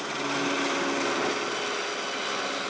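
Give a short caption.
Steady motorway traffic: the tyres and engines of hearses, cars and escort motorcycles driving past below, swelling a little as vehicles pass.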